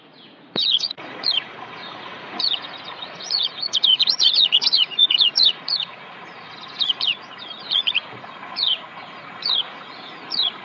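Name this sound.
white-eye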